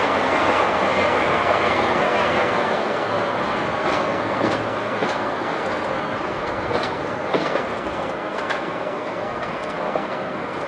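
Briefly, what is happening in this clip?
Diesel locomotive running as it moves slowly past.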